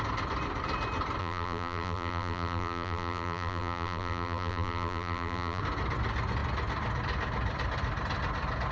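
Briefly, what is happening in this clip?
Heavy truck engine idling steadily, a continuous low rumble.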